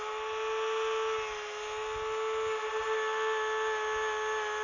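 Handheld rotary tool with a polishing wheel running at a steady whine as it buffs a small brass model-locomotive bell.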